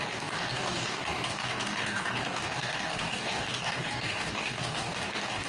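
Ice rattling in a metal cocktail shaker shaken hard and fast, a rapid even rhythm of hits that stops near the end as the shaking ends.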